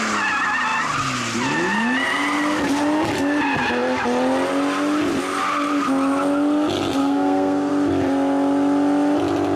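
A BMW E30's engine drops in pitch as the car slows into a hairpin, bottoming out about a second in, then revs back up and is held at high revs. The tyres squeal and spin as the car drifts around the bend, pouring tyre smoke.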